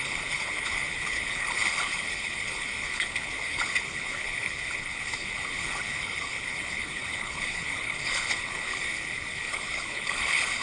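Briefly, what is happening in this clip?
Steady rush of water along a Tornado catamaran's hulls as it sails through chop.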